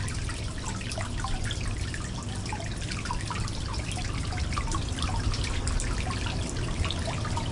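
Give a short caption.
Water dripping and trickling, many small irregular drips over a steady low hum.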